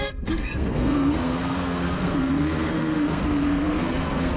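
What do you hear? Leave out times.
Yamaha YFZ450R single-cylinder four-stroke ATV engine at a race start. It runs steadily.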